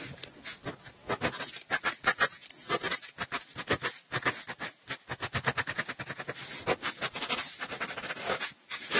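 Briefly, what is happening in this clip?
Pen scratching across lined binder paper in rapid, faint hatching strokes.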